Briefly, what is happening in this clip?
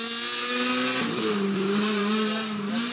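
Toyota GT86 rally car's flat-four engine pulling hard past.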